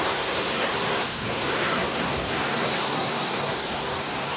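Steady hiss of high-pressure water spraying from a self-service car wash lance.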